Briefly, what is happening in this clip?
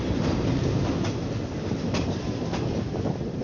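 Wheels of vintage passenger carriages rolling over the rail joints at speed.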